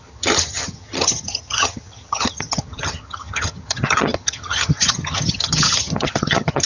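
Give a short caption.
Irregular dry crackling and rustling close to the microphone: ber tree leaves and twigs brushing and scraping against the phone as it pushes through the branches.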